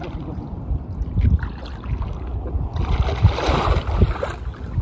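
Rubber chest waders sloshing and splashing through shallow lake water as a person wades, with heavy steps. The splashing grows louder from about three seconds in. Wind rumbles on the microphone underneath.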